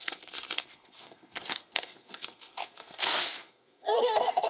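A sheet of paper rustling in someone's hands, then torn in one long rip about three seconds in, followed by a baby laughing near the end.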